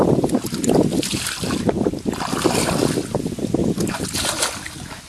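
Footsteps wading and sloshing through shallow muddy water, with some wind on the microphone and a single sharp knock about one and a half seconds in; the sloshing dies away near the end.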